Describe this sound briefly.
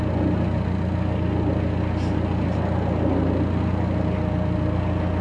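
A narrowboat's diesel engine running steadily at cruising speed, a constant low drone.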